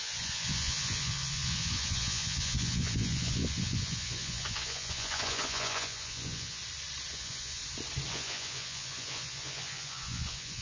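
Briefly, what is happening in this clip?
Irregular scraping and clattering with abrupt breaks as lit charcoal is dumped into a grill's charcoal basket.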